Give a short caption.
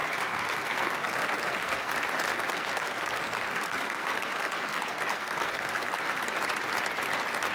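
A large audience applauding: dense, even clapping that holds steady throughout.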